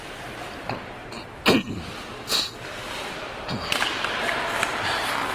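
Ice hockey play on the rink: a few sharp clacks of sticks and puck in the first half, then a steady scraping hiss of skate blades on the ice from about four seconds in.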